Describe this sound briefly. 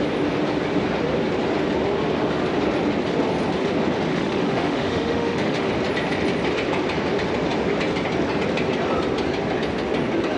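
Metro escalator running: a steady mechanical rumble with rapid clicking of the steps.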